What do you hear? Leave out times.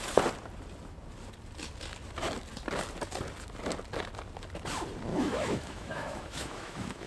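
Fabric of a Naturehike Spire one-person tent's rainfly rustling and crinkling as it is spread out and raised on a wooden pole, with footsteps and kneeling in snow. A few short, sharp knocks come at irregular moments.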